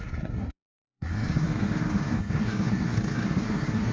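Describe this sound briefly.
Motorcycle engine running steadily while riding, with a steady low hum.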